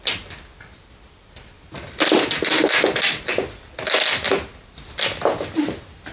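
Dry twigs rustling and scraping over a wooden floor as two cats scuffle with them, in a few scratchy bursts: a short one near the start, then a busier stretch from about one and a half seconds in.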